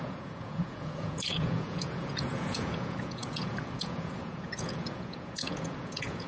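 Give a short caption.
Chewing gum being chewed with the mouth close to the microphone: scattered wet clicks and smacks.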